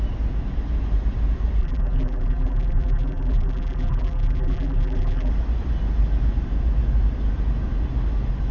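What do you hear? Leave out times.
Freight train of tank cars rolling past, a steady deep rumble heard through a car's windows.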